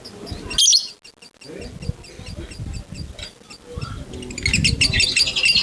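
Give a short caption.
Lovebird calling.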